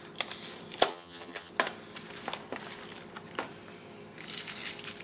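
Clear plastic packaging crinkling and clicking as a boxed action figure is lifted out of its clamshell tray and its protective plastic is handled. Separate sharp crackles come first, then a denser stretch of crinkling past the middle.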